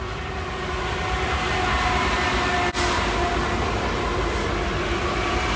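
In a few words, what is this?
train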